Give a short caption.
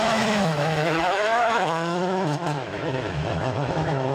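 Volkswagen Polo R WRC rally car's turbocharged 1.6-litre four-cylinder engine at full throttle, its note climbing and falling several times as it shifts gears and lifts for corners.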